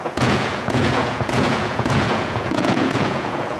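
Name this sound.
fireworks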